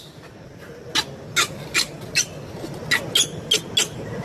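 Baby macaque squealing: about ten short, high-pitched shrieks in an uneven series, roughly two a second.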